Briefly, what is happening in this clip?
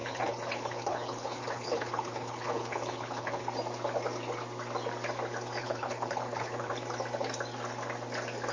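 Electrolux 13 kg washing machine with water running and splashing inside, a steady watery noise with many small splashes over a steady low hum.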